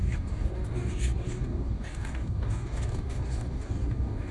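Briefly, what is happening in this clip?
Grosgrain ribbon rustling and scraping in the fingers as a strip is wrapped around the centre of a hair bow, in short scratchy strokes scattered through, over a steady low background hum.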